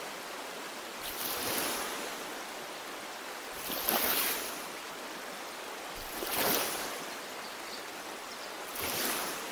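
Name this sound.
waves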